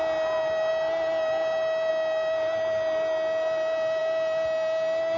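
A male radio commentator's long, drawn-out goal cry, one steady high note held for almost six seconds before it breaks off near the end.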